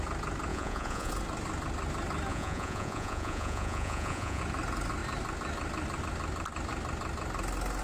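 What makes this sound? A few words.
tractor engine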